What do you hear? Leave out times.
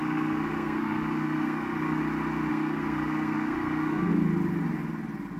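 Westinghouse WGen9500 portable generator's single-cylinder engine running at a steady speed without surging, its idle jet freshly cleaned and bad fuel replaced.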